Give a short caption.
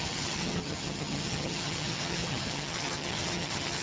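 Whitewater river rapids rushing steadily.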